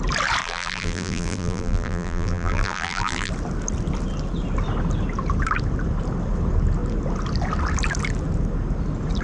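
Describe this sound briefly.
Small lake waves lapping and splashing against a pebble shore.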